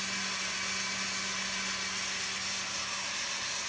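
Countertop blender running steadily, with a constant motor hum under its whirr, puréeing a red chile sauce until it is finely ground.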